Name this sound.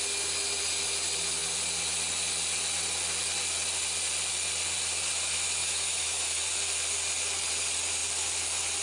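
car polisher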